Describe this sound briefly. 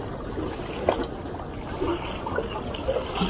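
Small sea waves lapping and trickling among shoreline rocks.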